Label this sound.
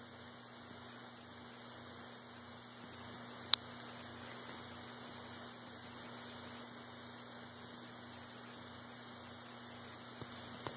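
hum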